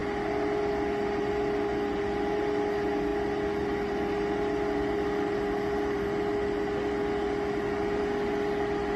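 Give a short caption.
Mobile scrap baler with a crane grapple, its engine and hydraulic pump running steadily: an even drone with a constant whine, no knocks or crashes.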